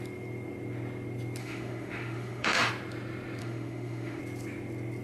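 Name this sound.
tweezers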